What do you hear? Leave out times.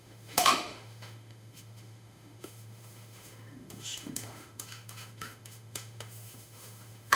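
Small ceramic bowls knocking and clinking against a glass mixing bowl and the table as chopped ingredients are tipped in, with three louder knocks.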